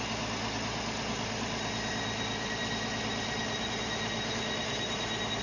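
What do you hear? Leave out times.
Diesel multiple unit idling at a station platform, its underfloor engine running steadily.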